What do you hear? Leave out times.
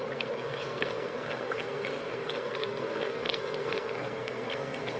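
Yorkshire terrier puppy lapping water from a stainless steel bowl.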